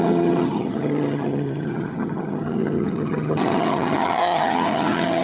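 Off-road race truck engines running loud as they pass. The first engine's pitch drops about a second in, as on a shift or a lift off the throttle. After a sudden cut a second truck's engine rises to a high pitch and holds it.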